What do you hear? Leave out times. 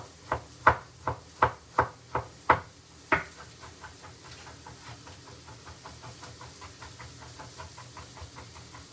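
Chef's knife chopping cauliflower on a wooden chopping board.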